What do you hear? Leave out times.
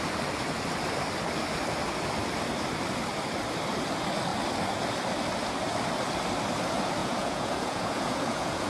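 Muddy floodwater rushing steadily down a riverbed swollen by heavy rain.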